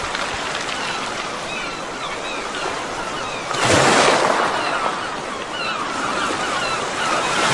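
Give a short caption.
Waves and surf washing, rising and falling in surges.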